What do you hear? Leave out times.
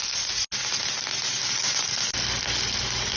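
Hot cooking oil in a kadai frying Indian tadka ingredients.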